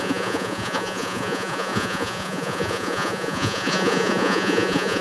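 A long-boom demolition excavator's engine runs steadily as its hydraulic crusher jaws bite into the concrete of the top floor. A few sharp knocks of breaking concrete come near the end.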